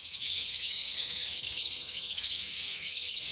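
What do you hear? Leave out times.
Lovebirds chattering.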